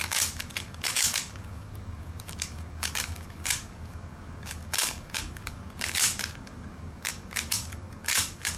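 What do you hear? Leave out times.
A Moyu RS3M 2020 3x3 speedcube being turned fast during a timed solve: irregular sharp plastic clicks and clacks of the layers snapping into place, coming in quick clusters.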